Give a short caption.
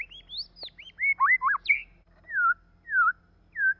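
White-rumped shama singing in short, varied phrases of whistled notes and chirps.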